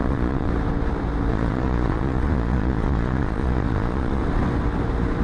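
Yamaha XMAX 300 scooter's single-cylinder engine pulling hard at one steady pitch as the scooter gathers speed, with its variator newly fitted with an aftermarket CT front pulley and roller weights. Heavy wind rush on the microphone at road speed.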